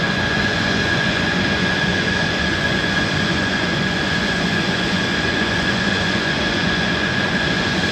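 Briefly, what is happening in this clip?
Mitsubishi F-2 fighter's F110 turbofan idling on the ground: a steady, high-pitched whine over a constant rushing roar, without change in pitch or level.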